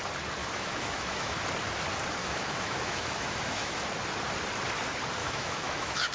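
A bird gives a quick run of about five short calls a little after five and a half seconds in, over a steady rushing background noise.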